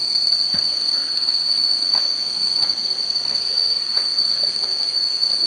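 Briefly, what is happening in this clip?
A steady, high-pitched insect chorus: one continuous shrill drone.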